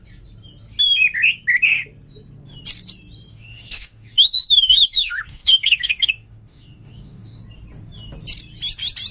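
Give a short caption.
Oriental magpie-robin (kacer) singing.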